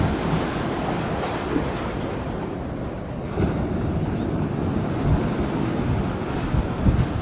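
Wind buffeting the microphone in uneven low gusts, over a steady hiss of wind and sea.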